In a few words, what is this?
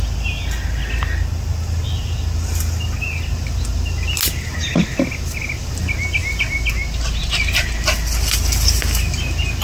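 bird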